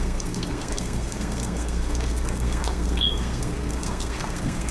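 Silicone spatula stirring thick barbecue sauce in a saucepan: faint wet squishing and light scrapes against the pan, over a low steady hum.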